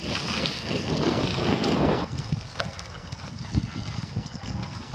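Seawater splashing and sloshing in shallow water, with wind buffeting the microphone. For the first two seconds it is a loud wash of noise that then cuts off abruptly. Lighter, scattered splashes follow as hands paddle a surfboard.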